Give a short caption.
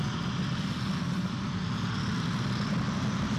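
K2 main battle tanks driving past in a column: a loud, steady rumble of engines and tracks, with a high whine that wavers above it.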